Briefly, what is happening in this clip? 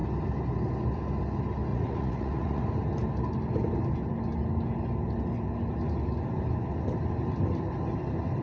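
Steady driving noise heard from inside a vehicle's cab on a wet highway: a continuous low engine drone mixed with tyre noise on wet asphalt.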